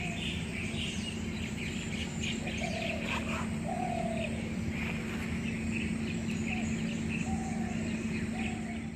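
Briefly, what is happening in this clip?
Forest birds chirping and calling, with many short high chirps and scattered lower short calls over a steady low hum.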